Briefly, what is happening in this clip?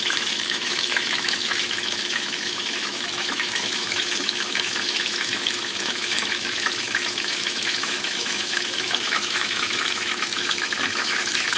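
Flour-coated chicken pieces deep-frying in hot oil in a pot: a steady sizzle with dense crackling.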